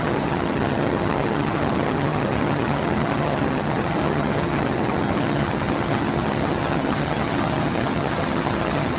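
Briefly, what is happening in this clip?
A river in full flood: fast, muddy floodwater rushing past in a loud, unbroken noise.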